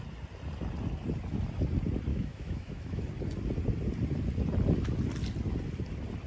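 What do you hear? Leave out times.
Wind buffeting the microphone, a low rumble that swells and fades, over shallow river water running across stones.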